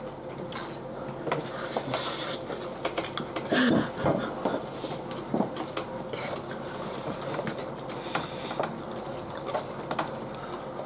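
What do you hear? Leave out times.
Forks scraping and clinking on a baking tray as nachos are scooped up, with scattered clicks throughout and some chewing.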